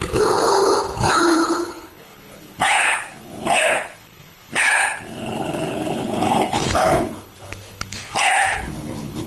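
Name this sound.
dog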